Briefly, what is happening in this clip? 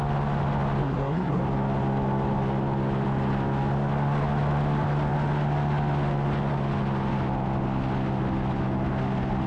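An airboat's engine and air propeller running steadily at cruising speed.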